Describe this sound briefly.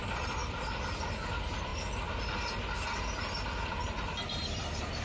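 Heavy earthmoving machinery working: a steady diesel engine drone.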